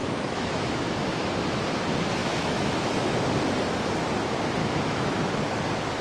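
Ocean surf breaking and washing up the beach, a steady rush without pauses.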